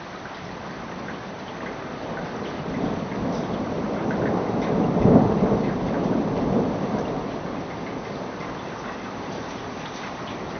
Soundscapes > Nature
Christmas Eve Thunderstorm
A truly magnificent thunderstorm descended upon our town on Christmas Eve last year; here is a small fragment of it.
field-recording, rain, thunderstorm